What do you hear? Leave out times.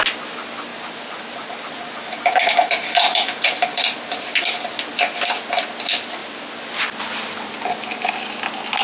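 Dishes and utensils being handled.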